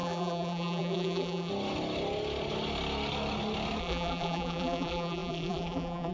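Old pickup truck's engine running hard under load as it ploughs through deep muddy floodwater, with water splashing around it. The engine note shifts about one and a half seconds in.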